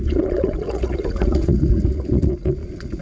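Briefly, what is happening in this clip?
Muffled underwater noise picked up by a camera held under the sea: a low rumble of moving water with scattered crackles and knocks.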